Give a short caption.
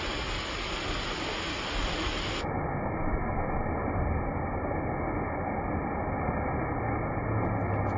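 Steady rushing noise of outdoor water-park ambience, water running and spraying, with no distinct events.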